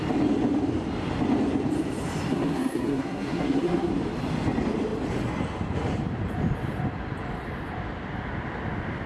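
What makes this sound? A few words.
freight train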